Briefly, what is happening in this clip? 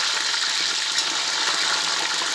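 Freshly washed mint leaves sizzling and spitting in hot oil in a large aluminium pot.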